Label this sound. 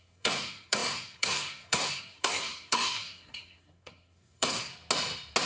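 hammer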